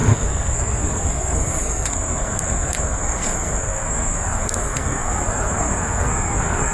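Insects calling in one steady high-pitched drone, with a few faint clicks scattered through it.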